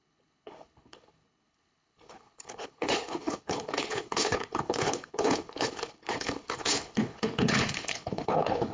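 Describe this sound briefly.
A clear plastic blister pack with a cardboard backing being pried and pulled open by hand: bursts of crinkling, crackling and tearing with occasional knocks.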